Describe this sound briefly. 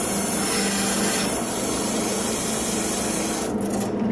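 A drill press spinning a wire brush with a rusty steel license plate pressed against it: a steady motor hum under loud scraping as the brush strips rust from the metal.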